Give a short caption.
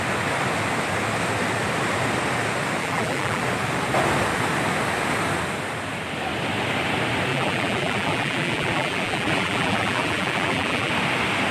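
Steady murmuring rush of a small waterfall and shallow stream.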